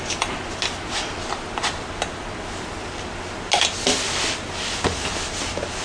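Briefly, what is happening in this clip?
Irregular clicks and knocks of bottles, caps and small spice containers being handled, opened and set down on a stainless steel kitchen counter while chicken pieces are seasoned.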